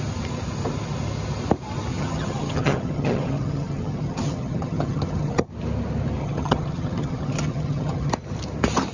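A rear-loader garbage truck running with a steady low hum, with a few sharp clicks and knocks now and then.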